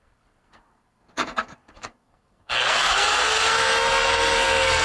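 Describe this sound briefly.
A few faint taps and clicks of handling.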